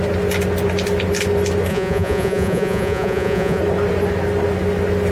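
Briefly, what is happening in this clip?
Steady running rumble and hum inside a moving Amtrak passenger coach.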